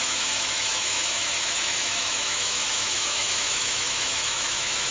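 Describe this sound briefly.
Band sawmill running, its blade cutting lengthwise through a teak log: a steady, even saw noise with a high whine over a low motor hum.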